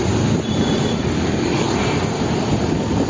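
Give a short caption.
A Mercedes-Benz OH1526 coach's diesel engine running as the bus pulls out and turns past, a steady, loud, low rumble mixed with road noise.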